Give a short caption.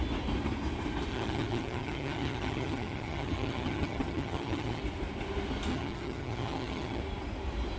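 Norfolk Southern freight train of tank cars rolling past, a steady heavy rumble of steel wheels on rail with an uneven clickety-clack of wheels over the rail joints.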